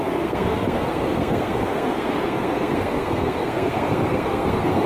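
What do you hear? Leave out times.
Ocean surf breaking on a sandy beach.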